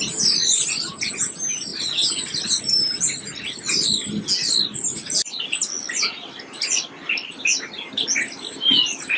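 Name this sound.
sparrow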